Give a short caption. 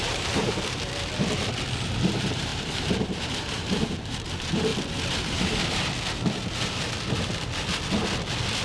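Heavy rain pelting the windshield and roof of a car, heard from inside the cabin, over a steady low rumble.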